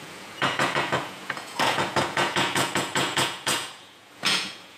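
Wooden spoon knocking against the sides of a metal saucepan while stirring and roasting minced meat, a fast run of sharp knocks at about six a second. After a short pause there is one more single knock.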